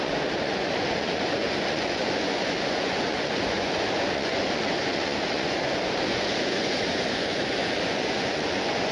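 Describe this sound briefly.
Whitewater river rapids rushing steadily over rocks, a loud, even wash of water.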